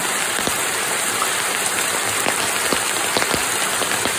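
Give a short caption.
Rain falling on a creek pool and wet rock.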